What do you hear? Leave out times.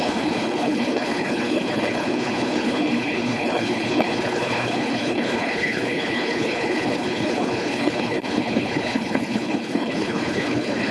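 Freight train of coal hopper cars rolling past: a steady rumble and rattle of steel wheels on rail, with a faint high wheel squeal.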